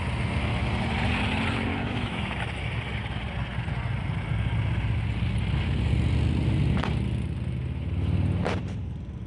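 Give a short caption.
Electric motor of an Axial Yeti Score RC trophy truck whining faintly, rising and falling in pitch as it is driven across dirt, over a steady low rumble of wind on the microphone.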